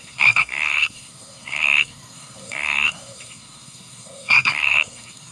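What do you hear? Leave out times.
A frog calling.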